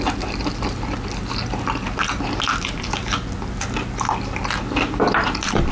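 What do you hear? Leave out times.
Close-up eating of extra-crispy fried chicken: crunchy bites and chewing, with irregular sharp crackles of breading throughout.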